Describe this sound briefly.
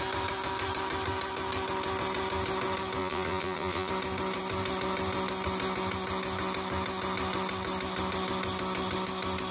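Electric motor of a Lionel toy-train conveyor loader accessory running: a steady hum with a fast, regular clatter from the belt drive.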